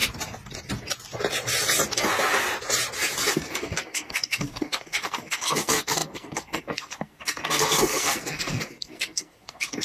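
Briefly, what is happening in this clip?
Close-miked eating: a person chewing and slurping, with wet mouth clicks and smacking in irregular spurts and short pauses between mouthfuls.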